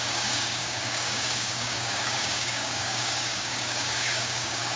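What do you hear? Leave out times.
A small camera drone's propellers and motors whirring steadily: a constant low hum under an even hiss, with no change in speed.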